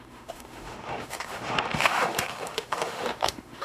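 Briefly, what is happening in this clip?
Disposable gloves being pulled onto the hands: scattered snaps and clicks.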